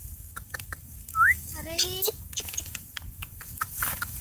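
Baby crab-eating macaque giving a short rising coo about one and a half seconds in, then a louder, lower call just after two seconds. Scattered crackles and clicks of dry grass underneath.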